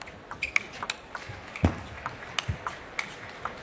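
Table tennis rally: the ball clicking off the rackets and the table in a quick, irregular run of sharp ticks, some with a short ping. Two low thumps come near the middle.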